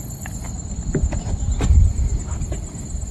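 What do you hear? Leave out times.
Outdoor marsh ambience.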